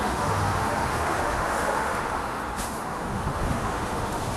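Steady outdoor background noise in the rain, with a low hum that stops about a second in and a faint click near the middle.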